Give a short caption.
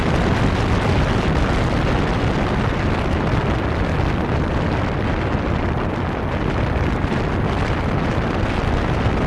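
Wind buffeting a bike-mounted microphone over the running air-cooled inline-four engine of a 1992 Kawasaki Zephyr 550 motorcycle cruising at steady speed; loud and even throughout.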